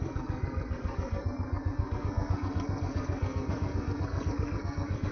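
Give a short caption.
Royal Enfield Bullet's single-cylinder four-stroke engine running steadily with an even, rapid beat as the motorcycle rides along.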